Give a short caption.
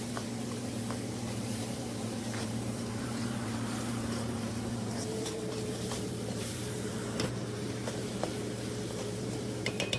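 Chopped onions and tomatoes frying in hot oil in a large aluminium kadai.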